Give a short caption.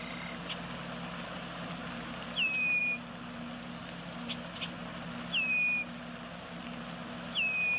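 Red-winged blackbird calling.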